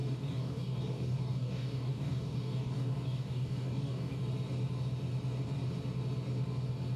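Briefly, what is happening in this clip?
Industrial noise from a homemade noise rack of effects pedals: a loud, steady low drone.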